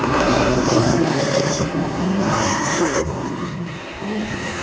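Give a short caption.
Drift cars on track: engines revving up and down in repeated quick swings.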